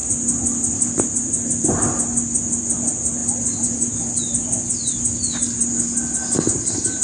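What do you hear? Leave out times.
Crickets chirping in a steady, fast-pulsing high-pitched trill, with a few soft knocks.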